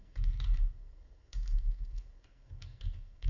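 Typing on a computer keyboard: keystroke clicks in several short bursts, each burst carrying dull low thuds from the keys bottoming out.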